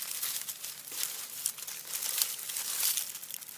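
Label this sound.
rustling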